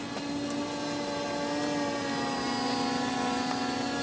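Quadcopter's four electric motors and propellers buzzing with a steady pitch as it hovers, wavering only slightly.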